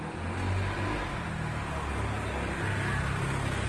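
A motor engine running, a low drone that wavers in pitch and grows louder about three seconds in.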